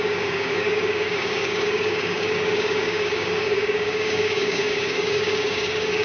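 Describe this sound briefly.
Wood lathe running with a steady motor hum while a hand chisel cuts into the spinning wooden table leg, the cutting a continuous scraping hiss over the hum.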